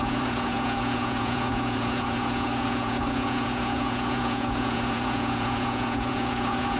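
The electric motor of a Strauch Mad Batt'r drum carder running at a steady speed, a constant hum.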